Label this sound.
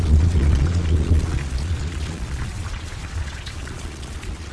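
rain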